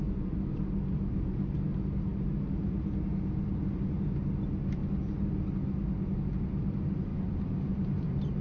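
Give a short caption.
Airbus A320 cabin noise as the airliner taxis: a steady low rumble of the engines near idle and the airframe.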